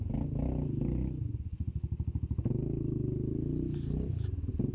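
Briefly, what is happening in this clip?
Yamaha Grizzly 700 ATV's single-cylinder engine running at low revs as the quad wades up a shallow rocky stream, easing off and picking up again a couple of times. Water splashes and the tyres knock on stones.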